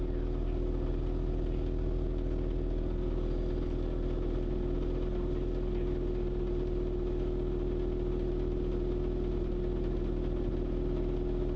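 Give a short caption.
Steady hum and low rumble of a 2009 Orion VII NG city bus's drivetrain, heard from inside the passenger cabin.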